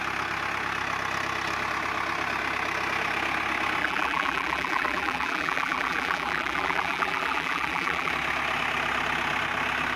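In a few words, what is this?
tractor engine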